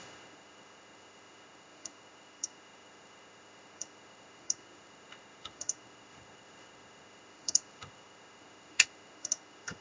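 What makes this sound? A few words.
keyboard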